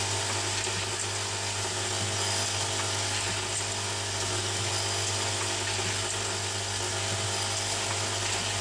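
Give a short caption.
Automatic nail polish filling and capping machine running: a steady mechanical hum and whine from its motors.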